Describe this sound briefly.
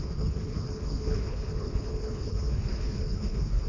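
Steady, high-pitched chorus of crickets and other insects, with a low rumble underneath.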